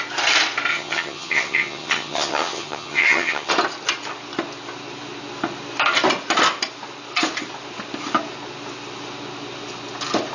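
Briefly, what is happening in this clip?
Irregular metal clanks, knocks and scrapes as a manual transmission case, resting on a floor jack, is shifted and worked up into line with the engine, over a steady low hum.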